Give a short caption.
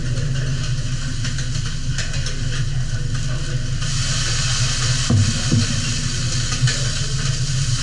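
Food sizzling on a teppanyaki griddle.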